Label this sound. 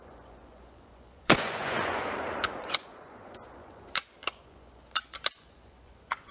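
rifle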